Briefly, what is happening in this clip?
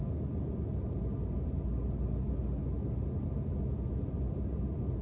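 Embraer E175's twin turbofan engines spooling up to takeoff thrust.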